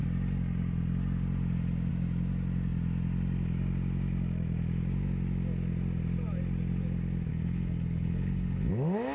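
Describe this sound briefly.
Yamaha sportbike engine running steadily at low revs.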